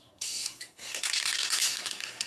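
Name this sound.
spray can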